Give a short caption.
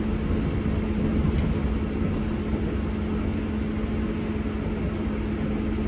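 Steady running of a Class 159 Sprinter diesel multiple unit heard from inside the passenger saloon: the underfloor diesel engine hums over the rumble of wheels on rail.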